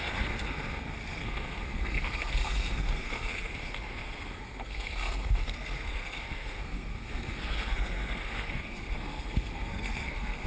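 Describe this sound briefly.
Kayak paddle strokes and choppy, wind-driven water splashing and slapping against a kayak's hull, with wind rumbling on the microphone. A few louder splashes stand out.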